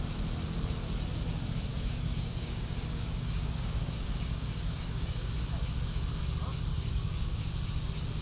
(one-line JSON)
{"title": "Pinegarden 松園別館, Hualien City - Cicadas sound", "date": "2014-08-27 18:12:00", "description": "Cicadas sound, Traffic Sound, The weather is very hot\nBinaural recordings", "latitude": "23.98", "longitude": "121.62", "altitude": "32", "timezone": "Asia/Taipei"}